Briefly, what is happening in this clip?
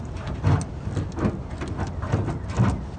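Toothbrush scrubbing epoxy onto the aluminum jon boat hull under the seat.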